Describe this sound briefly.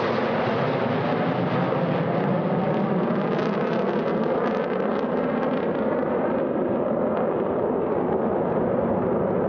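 Jet engine noise from a formation fly-by of two Panavia Tornado IDS jets, each with two RB199 turbofans. The noise is loud and steady with a sweeping, phasing quality as the jets pass.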